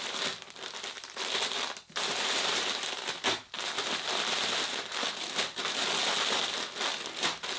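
Heat-sealed plastic bag of pasteurized straw pellets and grain spawn being shaken and tumbled to spread the spawn through the substrate: plastic crinkling with pellets rustling inside. A few sharp knocks come through, the loudest about three and a half seconds in.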